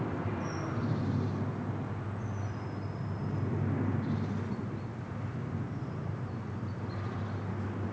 Contención Island Day 70 inner west - Walking to the sounds of Contención Island Day 70 Monday March 15th
The Drive Westfield Drive Parker Avenue Beechfield Road
Old bricks
dropping mortar
and crowned in ivy
The whine and growl of builders
ricochets around
hard to localise
In bright sun
passing walkers are well wrapped up
a chill wind blows